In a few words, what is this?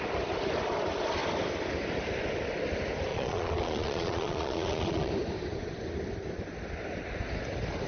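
ocean waves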